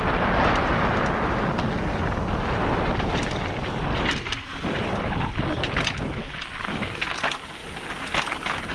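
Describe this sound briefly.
Wind buffeting the camera microphone over the tyres of a mountain bike rolling fast down a loose dirt and stone trail, with many short clicks and rattles as the bike hits bumps and stones.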